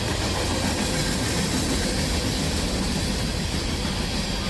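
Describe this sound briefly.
Train rolling past on the main line, a steady noise of wheels on rail.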